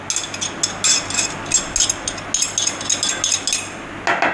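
Spoon scraping and clinking against a ceramic plate as ground spices are tipped off it into a bowl: a quick run of short scrapes, then a few louder clinks near the end.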